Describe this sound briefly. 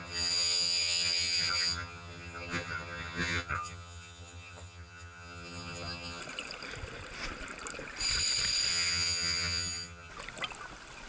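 Scuba diver breathing on a regulator, heard through a camera's underwater housing.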